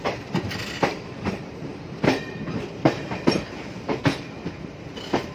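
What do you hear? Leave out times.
Passenger train coaches rolling along the track, heard from an open coach door: a steady rumble with the wheels clicking over rail joints.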